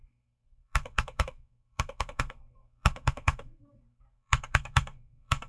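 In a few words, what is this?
mechanical keyboard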